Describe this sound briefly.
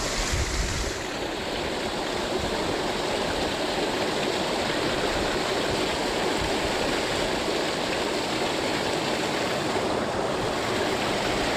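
Steady rush of flowing river water, an even, unbroken noise.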